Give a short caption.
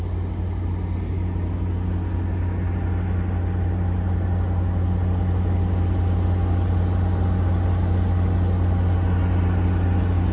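A Metrolink commuter train standing at the platform, running with a steady low hum.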